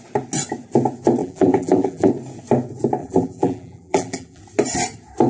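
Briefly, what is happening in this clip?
Cleaver chopping meat on a round wooden chopping board.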